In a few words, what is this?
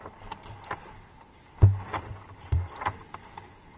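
footsteps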